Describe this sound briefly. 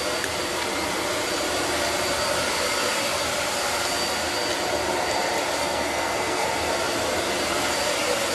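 Steady whooshing of an electric fan heater running, with a few faint clicks.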